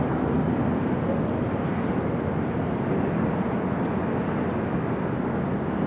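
Steady low outdoor rumble with no distinct events, holding an even level throughout.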